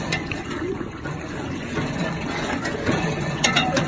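A perforated metal spoon stirring chicken in thin gravy in a large metal pot: wet sloshing and scraping, with sharp clinks of the spoon against the pot about a third of a second in and again near the end.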